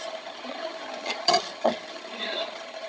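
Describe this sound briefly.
A kitchen knife cuts garlic on a wooden cutting board.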